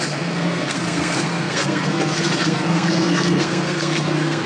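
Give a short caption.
A small motor running with a steady low drone, with scattered sharp clicks over it.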